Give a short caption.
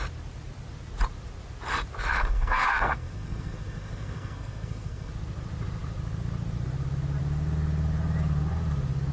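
A Suzuki jeep's engine running, heard from inside the cab as it drives.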